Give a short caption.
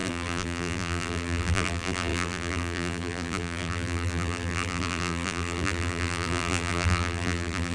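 Steady rain falling on tent fabric: a dense, even hiss made of many small drop taps, with a few louder single drops standing out.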